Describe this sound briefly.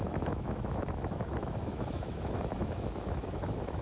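Strong wind buffeting the microphone in a loud, constant rumble, with surf breaking on the beach underneath.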